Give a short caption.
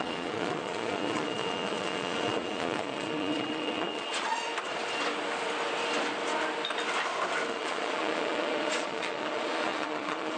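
Pak-Mor rear-loader garbage truck's hydraulics running with a steady whine as the cart tippers dump carts and refuse is crushed in the hopper, with continuous crackling and crunching. Plastic carts knock sharply now and then.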